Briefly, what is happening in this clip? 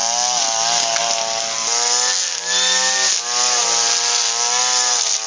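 Gas string trimmer's small engine running at high revs, its pitch dipping briefly a few times.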